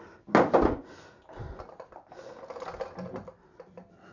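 Light knocks and rattling clicks from a wooden base on casters with a steel pole being rocked by hand to test that it stands firm, with one louder knock about half a second in.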